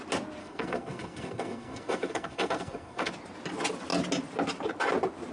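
Hard plastic interior trim clacking and knocking as a long sill trim piece is handled and pushed into place against the car's floor and body. The knocks are irregular and come thickest in the second half.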